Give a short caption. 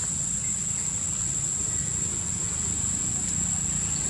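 Insects droning in one steady high-pitched whine over a low, steady rumble.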